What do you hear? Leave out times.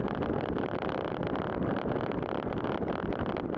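Steady rushing hiss of a road bike's tyres cutting through standing floodwater at around 30–36 km/h, mixed with spray and wind noise on a handlebar-mounted camera.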